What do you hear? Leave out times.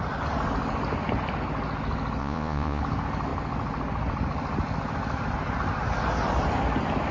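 Truck engine idling steadily.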